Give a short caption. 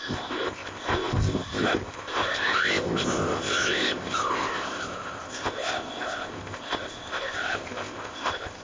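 The electric motor of a Traxxas Summit RC monster truck whines, rising and falling as the truck drives through water and mud and over rocks. Splashing runs through it, with frequent sharp knocks from the chassis and tyres.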